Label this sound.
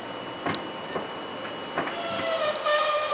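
subway train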